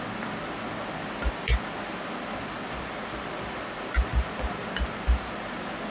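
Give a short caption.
Computer keyboard keystrokes: sparse, irregular single clicks, sometimes in quick pairs, over a faint steady hiss.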